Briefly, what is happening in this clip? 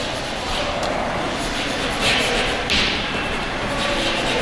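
Chalk writing on a blackboard: short scratching and tapping strokes as a word is written. Under it runs a steady rumbling room noise.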